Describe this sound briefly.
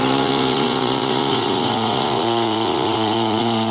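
Engine of a portable fire pump running hard while driving water through the attack hoses.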